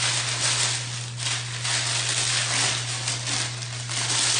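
Tissue paper rustling and crinkling as a parcel is unwrapped by hand, with a few sharper crinkles, the loudest near the end.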